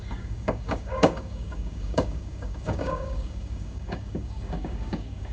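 Plastic door-trim top cover on a Toyota Previa front door being taken off and handled: a run of scattered clicks and knocks, the sharpest about a second in.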